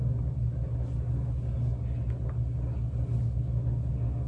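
A steady low rumble, even and unbroken, with no clear pitch and little higher sound.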